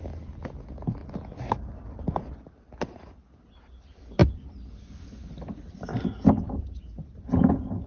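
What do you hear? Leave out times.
Scattered sharp clicks and a few dull knocks of hard plastic as a Toyota Tacoma's shift knob and its plastic shift collar are handled and worked onto the automatic gear-shift lever.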